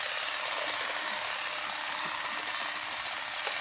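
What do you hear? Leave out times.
Stihl HSA 25 cordless battery shrub shears running steadily, the reciprocating blade buzzing as it trims through a leafy shrub.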